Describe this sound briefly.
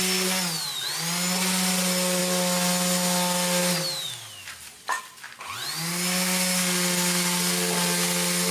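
Electric orbital finishing sander running against a wooden window frame, a steady motor hum over a sanding hiss. It is switched off and on again several times, its pitch falling as it winds down and rising as it spins back up.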